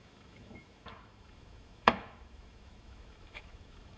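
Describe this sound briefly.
Chef's knife cutting soft fresh cheese on a plastic cutting board.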